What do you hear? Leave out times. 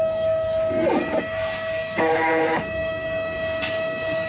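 Stepper motors of a small homemade wood-frame CNC pen plotter whining as they drive the pen across the paper.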